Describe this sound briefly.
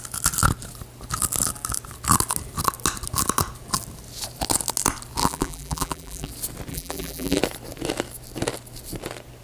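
Close-miked eating sounds: irregular crunches and chewing clicks, picked up by an earphone microphone held at the mouth.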